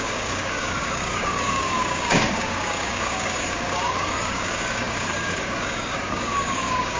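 Emergency siren wailing in one slow glide that falls, rises and falls again, over the steady running of a fire truck's engine. A single sharp knock about two and a half seconds in.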